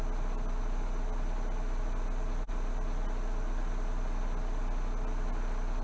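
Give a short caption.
Semi-truck's diesel engine idling steadily, a deep, even hum heard from inside the cab.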